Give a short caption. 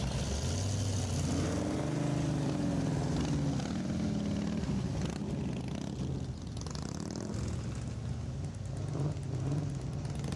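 Classic cars and hot rods driving past one after another, their engines rumbling, with a couple of rising revs as cars pull away.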